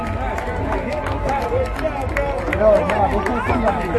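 Several spectators' voices talking over one another in the stands, with no single clear speaker, over a steady low rumble.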